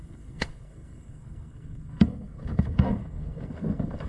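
Sharp clicks and knocks, then a cluster of knocks and rustling, as a crab is handled in the crab hatch of a small aluminium boat; wind noise on the microphone under it.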